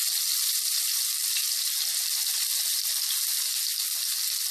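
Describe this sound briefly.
Chopped onions sizzling and crackling in hot oil with cumin seeds in a nonstick kadai.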